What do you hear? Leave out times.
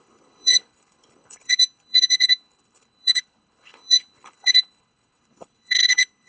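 Quest Xpointer Max pinpointer beeping as it is worked through loose dug soil.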